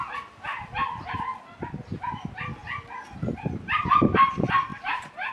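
German Shepherd puppy barking in a quick run of short, high-pitched yaps, about three a second, thinning out briefly midway before a denser run. It is playful barking during a tug game with a cloth toy.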